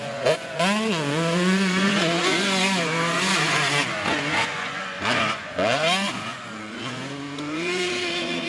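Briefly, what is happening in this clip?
Dirt bike engines revving up and down through the gears as riders lap a muddy track. The sound is quieter early on.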